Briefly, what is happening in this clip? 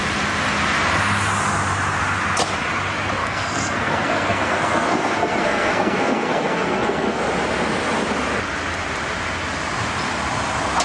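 Articulated electric tram running past close by on its tracks: a steady rumble of wheels on rail with a low motor hum.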